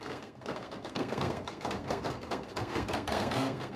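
Large wooden wheel of an old cloth-printing press turning, its wooden works clattering and knocking in quick, irregular clicks.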